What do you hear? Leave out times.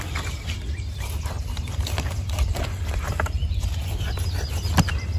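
Fillet knife cutting the cheeks out of a walleye's head.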